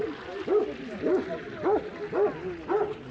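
A hound-type dog barking in a steady series of short yelping barks, a little under two a second.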